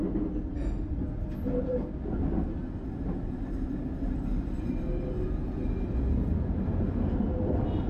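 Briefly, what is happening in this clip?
Electric trams passing at close range.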